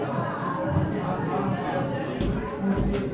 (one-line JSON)
{"title": "berlin, weichselstraße: bar - the city, the country & me: bar", "date": "2011-04-17 00:19:00", "description": "at kachellounge (= tile lounge) bar, on the wooden stairs leading to the basement of the bar, partying guests\nthe city, the country & me: april 17, 2011", "latitude": "52.49", "longitude": "13.43", "altitude": "45", "timezone": "Europe/Berlin"}